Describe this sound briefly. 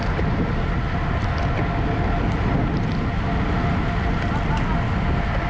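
Wind rushing steadily over the microphone of a camera mounted on a road bike moving at racing speed.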